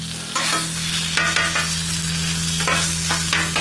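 Thin-sliced ribeye sizzling on a Blackstone flat-top griddle while a metal spatula chops and scrapes at it, giving irregular sharp clacks from about half a second in over the steady sizzle and a low hum.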